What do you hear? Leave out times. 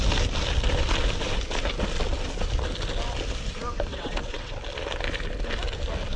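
Bicycle running on 32 mm gravel tyres over a dirt and gravel trail: a steady crackling crunch from the tyres, with frequent small clicks and rattles from the bike and a low rumble underneath.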